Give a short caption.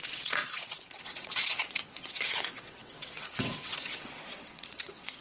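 Garlic cloves being peeled with a small knife: irregular dry clicks, scrapes and crackles of papery skin being cut and pulled away.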